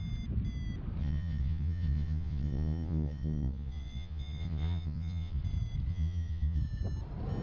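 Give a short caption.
Paragliding variometer beeping its climb tone.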